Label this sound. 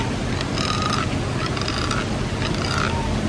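threading thread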